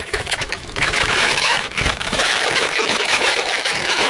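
Inflated latex twisting balloons rubbing and squeaking against each other and against the hands as a finished balloon sculpture is squeezed and straightened: a continuous, scratchy rubbing.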